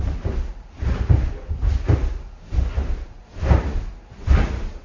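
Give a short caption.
A large rubber balloon being pressed and bounced on.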